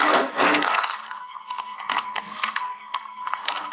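Clattering rattle of small hard objects for about the first second, then scattered sharp clicks and taps over a faint steady tone.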